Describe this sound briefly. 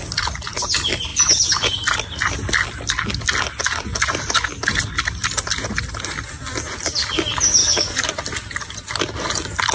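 A wild pig eating from a pile of bait on the ground.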